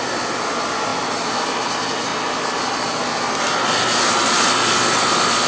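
TempStar air conditioner's outdoor unit running, its condenser fan blowing a steady rush of air with a faint steady whine underneath. It gets somewhat louder about three and a half seconds in.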